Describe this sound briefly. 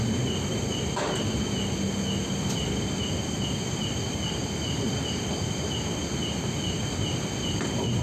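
Crickets chirping steadily in a fast pulsing rhythm. Two sharp knocks cut through.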